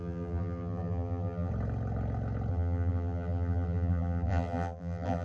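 Car engine idling steadily through an exhaust with high-flow cats, a stainless downpipe and the rear muffler deleted, then revved twice in quick succession near the end.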